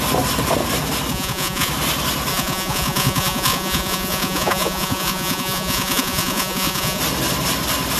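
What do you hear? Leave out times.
Homemade bandsaw mill running steadily as its blade rips along an old teak log.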